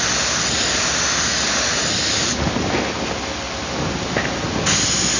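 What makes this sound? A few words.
airbrush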